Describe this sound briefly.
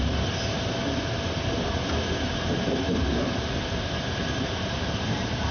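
Steady rumble and hum inside an electric commuter train car while it runs, with faint passenger voices in the background.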